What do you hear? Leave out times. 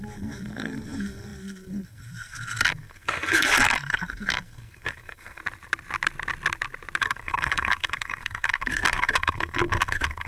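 Water rushing and splashing over a Water Wolf underwater fishing camera as it is hauled up to the surface on the line.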